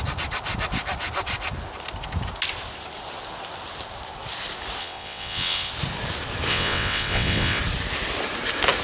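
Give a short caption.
Hand saw cutting a cedar branch.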